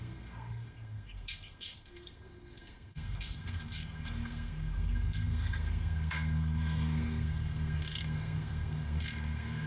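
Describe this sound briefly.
Hand ratchet wrench clicking in short irregular strokes as the bolt on a motorcycle exhaust clamp is loosened, over a low steady hum.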